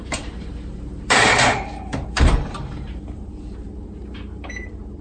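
Oven door shut with a heavy thump about two and a half seconds in, after a brief rushing scrape. A few faint clicks follow near the end.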